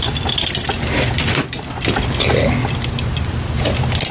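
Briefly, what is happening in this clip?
Short steel screws for the top of a Rochester Monojet one-barrel carburetor clinking on metal as they are picked up and set into their holes: a scattering of light clicks and clinks.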